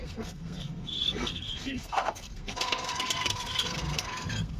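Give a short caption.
Street noise: vehicle engines running with voices in the background.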